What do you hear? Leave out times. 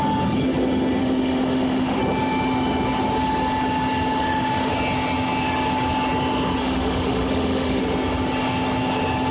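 Cabin noise of a Mi-24 Hind helicopter in flight: its twin turboshaft engines and rotor system make a loud, steady din with several steady whining tones on top.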